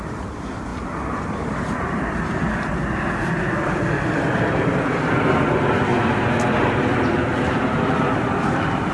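Airplane flying overhead: a steady rumble that swells to its loudest midway, then eases slightly near the end.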